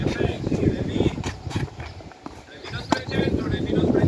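Tennis balls struck by a racket and bouncing on a clay court, with a sharp racket hit about three seconds in. Voices are heard throughout.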